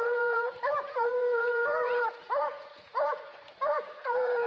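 Coonhounds baying. Long, steady drawn-out bawls alternate with short chop barks, and at times two hounds' voices overlap.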